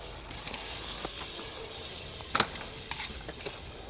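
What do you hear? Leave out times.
Bicycle freewheel hub ticking as the bike coasts.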